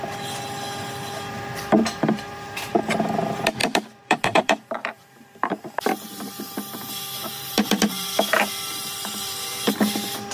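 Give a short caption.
Workshop sounds.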